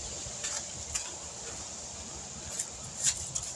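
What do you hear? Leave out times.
Scattered knocks and clicks, with a few louder thumps, from someone moving about and handling the pickup truck's front end; the last thump comes as he reaches the grille, where the hood latch is.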